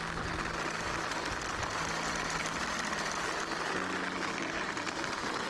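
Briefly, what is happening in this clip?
Remote-control toy container truck driving on asphalt: a steady mechanical running noise.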